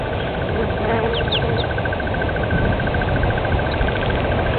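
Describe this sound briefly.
Small birds giving short, high chirps scattered throughout, over a low steady rumble.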